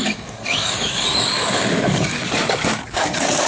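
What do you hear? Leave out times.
Brushless electric motor of a DHK Zombie 8E RC truck whining up and down in pitch as the throttle is worked, in two spells.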